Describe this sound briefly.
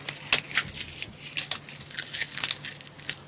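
Dry bean pods and stalks crackling and rustling as they are handled and shelled by hand: many small crackles with louder stretches of rustling.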